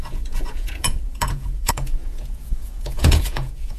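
Metal hand tools clicking and knocking against the cast housing of a demolition hammer being taken apart: scattered sharp clicks, the sharpest about two seconds in, and a heavier knock a little after three seconds.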